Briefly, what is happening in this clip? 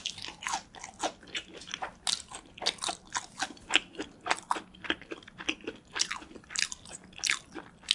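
Close-miked crunching and chewing of fried cheese sticks.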